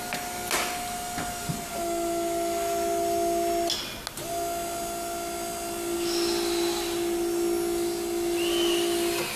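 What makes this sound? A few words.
hoist motor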